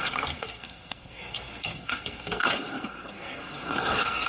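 Stunt scooter knocking and clattering against concrete: a series of sharp metallic clicks and knocks, the loudest about two and a half seconds in.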